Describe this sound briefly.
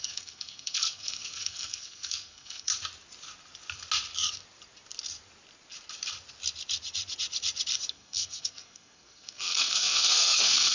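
Snowshoes crunching and scraping in snow in irregular steps as a person moves about on foot.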